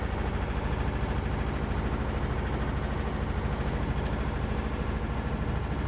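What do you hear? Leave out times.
Sailboat's auxiliary engine running steadily under way, an even, fast-pulsing drone.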